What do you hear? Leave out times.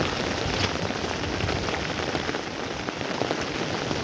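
Steady rain falling on a fishing shelter and waterproof clothing.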